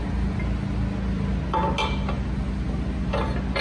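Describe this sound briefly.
Steel locking pins clinking against the steel clamp arm as they are pulled from their holes: a handful of short, separate metallic clinks over a faint low hum.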